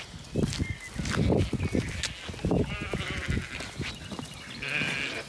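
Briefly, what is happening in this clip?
Zwartbles sheep bleating: a short bleat.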